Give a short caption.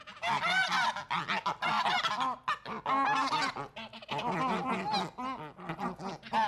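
A flock of geese honking, many calls overlapping without pause.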